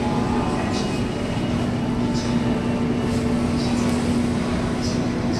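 Steady low electrical hum of an indoor exhibition hall's room tone, with faint indistinct voices and a few small ticks in the background.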